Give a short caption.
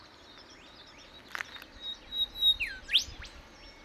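Wild birds calling from the scrub: scattered whistled notes that sweep sharply up or down in pitch, some in short runs of several, spread through the whole stretch.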